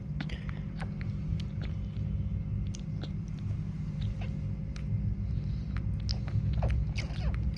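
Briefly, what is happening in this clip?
Baby monkey sucking milk from a baby bottle: irregular small wet clicks and smacks of its mouth on the teat, over a low steady rumble.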